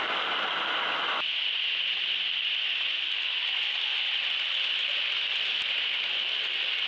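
Model trains running on a layout: a steady hissing whirr of wheels and motors on the track, which changes character abruptly about a second in.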